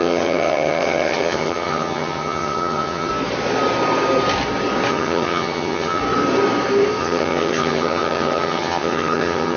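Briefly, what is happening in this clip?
Kirby Heritage II Legend upright vacuum cleaner running steadily with a constant whine as it is pushed over the floor.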